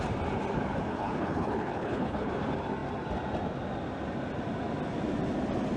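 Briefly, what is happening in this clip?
Several trams running in turn along street track: the steady rumble of steel wheels on the rails.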